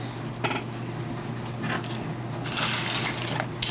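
Plastic doll packaging crinkling and rustling in a few short bursts, with a longer stretch of crackling about three seconds in.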